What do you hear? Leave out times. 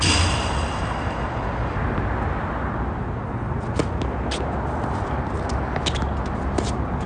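Tennis ball being struck by rackets and bouncing on a hard court during rallies.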